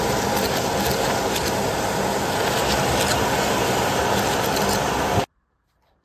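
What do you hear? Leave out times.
Bosch BGS21X320 bagless cylinder vacuum cleaner running with a steady loud rush of suction.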